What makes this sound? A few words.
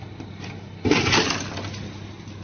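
impact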